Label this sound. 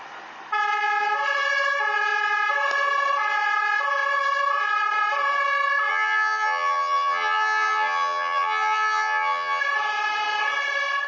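fire engine siren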